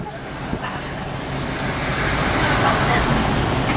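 A bus engine's steady low hum and road noise, heard from inside the bus cabin. A rush of noise swells through the second half as another vehicle draws close.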